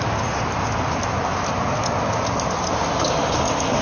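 Night street ambience: a steady low rumble of distant traffic with light, irregular ticks and clicks.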